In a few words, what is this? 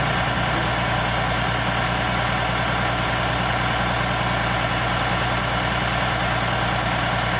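tractor engine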